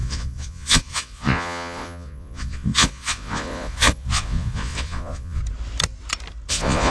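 Four sharp clicks, spaced one to two seconds apart, with rustling and scuffing on dry grass and dirt in between, as things are handled at the target board.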